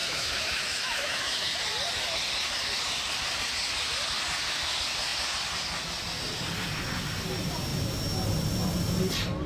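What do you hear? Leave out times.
Rack-railway steam locomotive letting off steam in a loud, steady hiss, with faint voices underneath.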